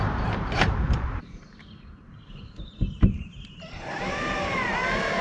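Cordless drill running as it bores screw holes through the van's sheet-metal roof, stopping abruptly about one and a half seconds in. A couple of light clicks follow, then birds chirping near the end.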